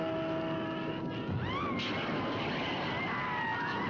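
Drawn-out, wailing screams of burning witches, gliding up and then slowly falling, over a loud, steady roar.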